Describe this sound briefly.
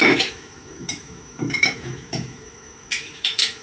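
A metal utensil clinking and tapping against small glass jars as they are filled, in irregular light clinks scattered throughout.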